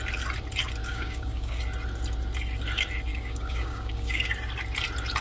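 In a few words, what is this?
pouring water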